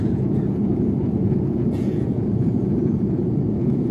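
Steady low drone inside a jet airliner's cabin in flight: engine and airflow noise heard at a window seat. Two faint brief ticks about a second and one and a half seconds in.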